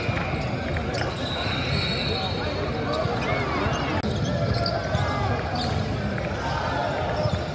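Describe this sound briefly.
Basketball being dribbled and bouncing on a hardwood gym floor during play, with sneakers squeaking and a steady babble of players' and spectators' voices.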